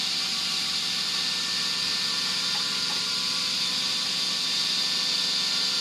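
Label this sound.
table saw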